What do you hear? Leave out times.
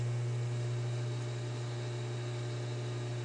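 Metal lathe switches on and runs with a steady hum, its spindle turning a rifle barrel while a .308 Winchester chamber reamer is fed in by hand: one of about 22 reaming passes to cut the chamber.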